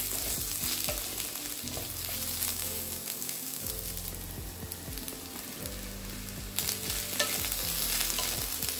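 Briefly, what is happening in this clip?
Vegetables sizzling in hot oil in a kadai while a wooden spatula stirs them, with short scrapes and knocks against the pan.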